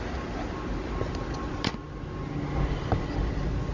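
Handling noise from a handheld camera being moved: a low, steady rumble with a sharp click about two seconds in and a fainter click about a second later.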